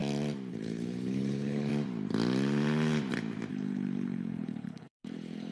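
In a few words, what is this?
motorcycle engine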